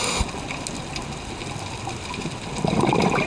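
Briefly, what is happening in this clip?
Scuba diver breathing through a regulator underwater.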